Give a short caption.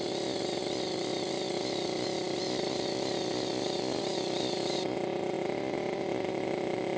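Snowmobile engine idling while the electric motor of a Champion 2000 lb ATV winch whines steadily under heavy load, slowly dragging the sled and a towed log uphill.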